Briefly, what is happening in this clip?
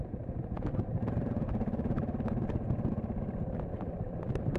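KTM 525 EXC single-cylinder four-stroke dirt bike engine heard from the rider's helmet, revving up and down as it rides along a trail, with several louder surges of throttle.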